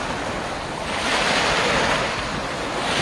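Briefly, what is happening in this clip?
Small waves breaking and washing up a shore of sand and pebbles.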